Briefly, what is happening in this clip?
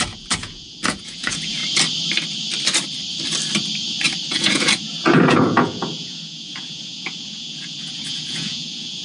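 Screwdriver chipping and scraping barnacles off an outboard's gearbox housing.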